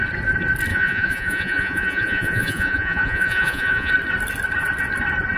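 Riding a bicycle at speed on a paved path: wind buffeting the microphone and tyre noise, with a steady high whine over it.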